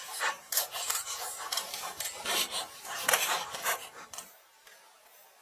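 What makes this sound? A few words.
scraping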